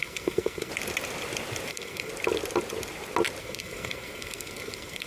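Underwater crackling: a faint steady hiss dotted with irregular sharp clicks and pops, one much louder click about three seconds in, picked up by a submerged camera over a rocky, shell-covered reef.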